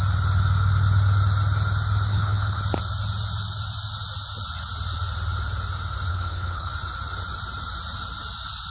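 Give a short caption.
A chorus of cicadas droning continuously from the trees.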